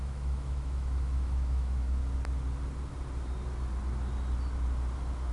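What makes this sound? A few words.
quadcopter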